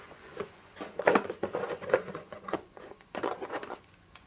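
Rummaging through a box of small junk-drawer odds and ends: small hard objects clinking and rustling as they are moved about, in two clusters of clatter, the second a little after halfway.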